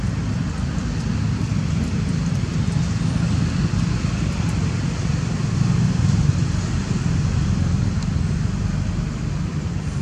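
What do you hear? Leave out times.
Steady outdoor background rumble with a hiss over it, like distant road traffic, and a few faint ticks scattered through it.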